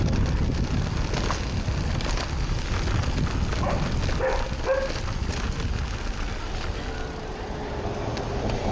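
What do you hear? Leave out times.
Wind rushing over the microphone of a camera on a bicycle moving through city traffic, over a steady rumble of passing vehicles.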